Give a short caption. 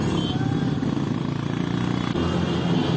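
Engines of many motorcycles and scooters running together at riding speed, a steady low rumble.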